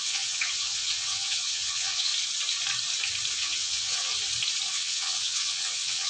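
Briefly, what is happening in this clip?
Slices of white bitter melon, with dried shrimp and small anchovies, frying in oil in a wok: a steady sizzle with many small crackles.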